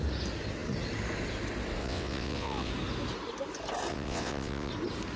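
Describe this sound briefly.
Stunt scooter wheels rolling over rough pavement, with several sharp clacks of the scooter striking the ground.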